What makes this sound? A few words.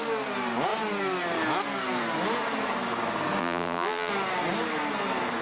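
motorcycle engine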